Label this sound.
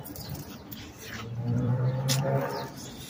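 human groan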